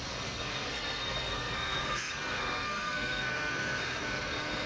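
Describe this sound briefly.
5-axis CNC router spindle running at speed with a steady high whine while its small bit mills a carved workpiece.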